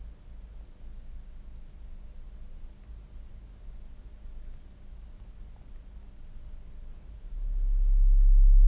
fröndenberg, niederheide, garage of family harms
third recording of the sound and light installation of finnbogi petursson in the garage of the family harms - here interrupted by spontaneous laughter of the families son.
9 April 2010, ~17:00